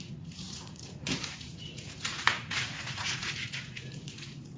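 A sheet of non-stick baking paper being folded and creased by hand on a table: irregular crinkling and rustling, with a few louder crinkles.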